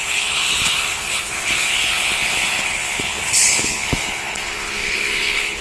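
SMK SM350 tiller's 7 HP petrol engine running at a steady idle, a even buzz with a few sharp clicks over it, fading out near the end.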